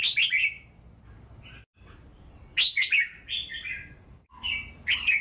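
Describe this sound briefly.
Red-whiskered bulbuls singing short, bright chirping phrases.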